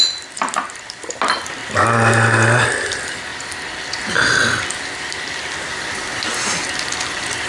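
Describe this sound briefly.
Beef short ribs sizzling in a tabletop electric grill pan, a steady hiss, with scattered light clicks of chopsticks and tongs.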